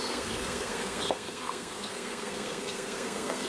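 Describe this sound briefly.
A large honeybee colony buzzing steadily and loudly as its nest is opened and its comb cut out.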